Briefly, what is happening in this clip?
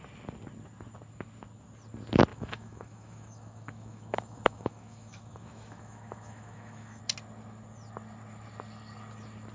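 Insects chirping in a steady high trill.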